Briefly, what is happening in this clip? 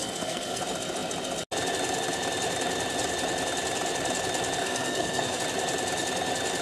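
Singer Facilita Pro household sewing machine running steadily under the foot pedal, stitching a decorative pattern through fabric.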